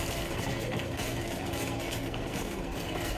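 Shopping cart rolling over parking-lot asphalt, its wheels and basket rattling steadily.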